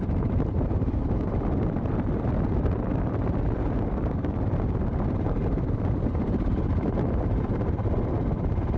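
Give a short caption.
Motorcycle engine running steadily at low speed along a rough dirt trail, heard from a helmet-mounted camera with a heavy low rumble on the microphone.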